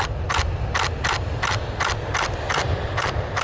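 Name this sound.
camera shutter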